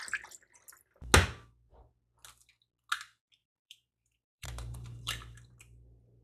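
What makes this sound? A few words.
fork whisking eggs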